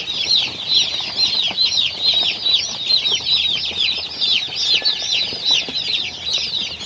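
A brood of young chicks peeping continuously, many short high peeps that slide downward in pitch, several a second and overlapping.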